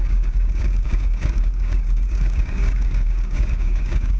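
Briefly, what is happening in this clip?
Motorcycle running at a steady cruising speed, its engine heard together with wind and road rumble.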